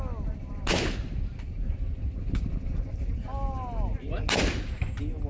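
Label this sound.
shotgun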